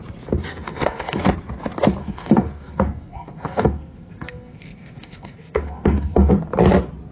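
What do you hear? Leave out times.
Cardboard phone box and its inserts handled on a table: a string of sharp knocks, taps and rubbing.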